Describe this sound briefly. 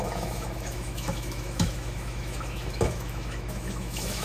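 Kitchen faucet running a steady stream of cold water into a colander, rinsing cooked noodles and cabbage. A few knocks of cookware against the sink come through.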